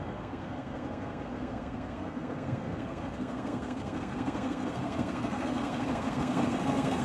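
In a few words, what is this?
steam train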